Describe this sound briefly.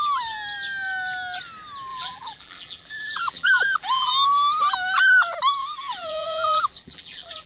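Young Rhodesian Ridgeback puppies whining and yelping as they play.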